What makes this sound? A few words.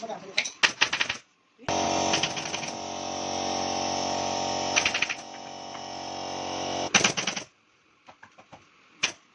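staple gun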